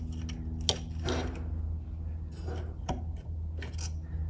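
Needle-nose pliers clicking and scraping on a steel cotter pin as its legs are bent over a tie rod end's castle nut: a few sharp clicks, the strongest about a second in, over a steady low hum.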